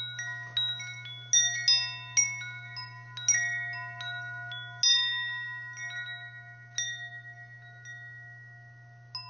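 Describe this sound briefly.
Wind chimes ringing in irregular clusters of struck notes at a few fixed pitches that hang on, over a steady low hum.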